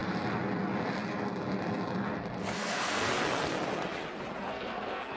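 Jet aircraft passing low overhead: steady engine noise, then a sudden loud rush of noise about two and a half seconds in that slowly fades.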